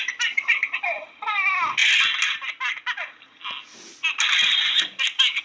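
A baby laughing hard in repeated bursts of belly laughs, with a wavering, warbling pitched sound between the bursts about a second in.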